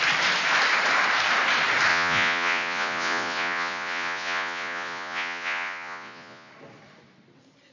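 Congregation applauding, loudest at the start and dying away gradually over about seven seconds.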